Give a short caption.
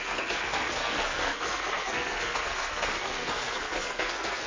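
Audience applauding steadily in a small room.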